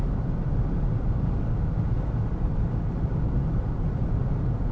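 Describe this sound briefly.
Steady low rumble of tyre and road noise heard inside a car's cabin while cruising at about 120 km/h on a highway.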